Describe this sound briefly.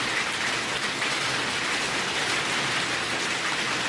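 Hail and rain pelting down steadily on a wet, puddled lot, a dense unbroken patter of small impacts.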